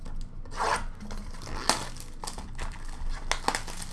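Hands handling cardboard Upper Deck hockey card blaster boxes and packs: rubbing and rustling, with a few short clicks and knocks as a box is picked up.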